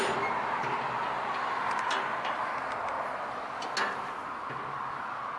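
Three sharp metal clicks about two seconds apart, the first the loudest, from handling the open steel firebox lid and its prop rod on a smoker, over a steady background noise.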